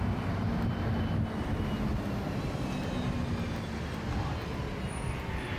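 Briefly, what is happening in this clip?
Road traffic: cars passing on the adjacent street, a steady rumble with a few slow glides in pitch as vehicles go by.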